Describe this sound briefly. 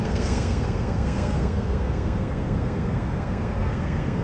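Steady low rumble of a ride on a Segway Ninebot Max G30LP electric kick scooter: wind on the microphone and road noise.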